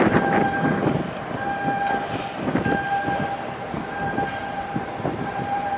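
Wind and water noise with a repeating alarm tone, a steady beep that sounds for up to about a second at a time, stops, and comes back again and again. The wind and water noise is loudest at the start.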